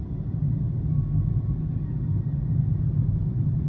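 Steady low rumble of a moving car, heard from inside the cabin.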